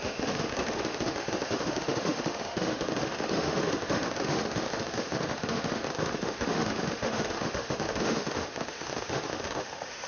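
Fireworks crackling and banging in a dense, rapid-fire run, easing off near the end.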